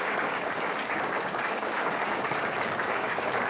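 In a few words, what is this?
applause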